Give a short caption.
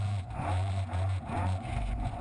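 Kawasaki X2 jet ski's two-stroke engine running hard, rising and falling in pitch as the throttle is worked through breaking surf, with water splashing against the hull.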